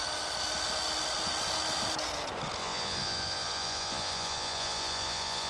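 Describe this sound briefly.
Nikko Dictator II RC car's electric motor and gears whining, the pitch climbing as it speeds up and dropping sharply when the throttle is let off, several times over, with rushing tyre and road noise, heard from on board the car.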